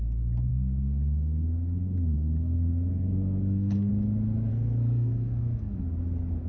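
Mazda CX-7 GT Turbo's 2.3-litre turbocharged four-cylinder with its muffler deleted, heard from inside the cabin while driving. The exhaust note climbs under acceleration, dips briefly at a gear change about two seconds in, climbs again, then falls away to a lower, steadier note as the throttle is lifted about five and a half seconds in.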